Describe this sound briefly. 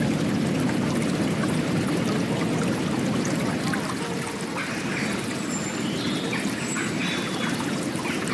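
Steady rush of running water, with short high bird chirps scattered through it.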